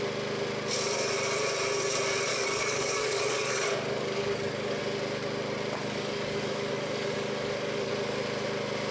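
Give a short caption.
Circular saw bench driven by a Honda-type single-cylinder petrol engine, running steadily.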